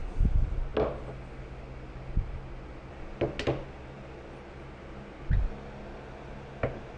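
Scattered knocks and clinks of hard soft-plastic bait-making gear being handled while injecting melted plastisol into molds, about eight in all, a few with a short ring, over a steady low hum.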